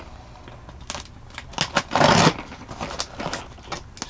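Small taped cardboard shipping boxes being handled and turned over: scattered light taps, scrapes and rustles of cardboard, with one louder, short rustling scrape a little over one and a half seconds in.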